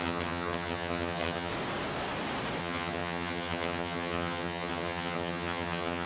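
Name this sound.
river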